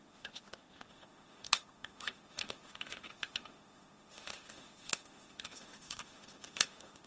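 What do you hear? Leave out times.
Small irregular clicks and ticks of 35mm film and the plastic film puller being handled as the film leader is clipped on, in an Agfa Rondinax daylight developing tank, with a few sharper snaps among them.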